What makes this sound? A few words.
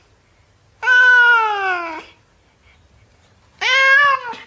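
cat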